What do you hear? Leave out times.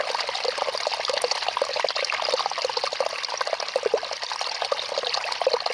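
Steady trickling, running-water sound, an even hiss with fine crackle that does not change.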